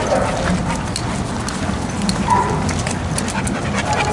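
Rottweiler panting with its tongue out in the heat, with a few faint scattered clicks.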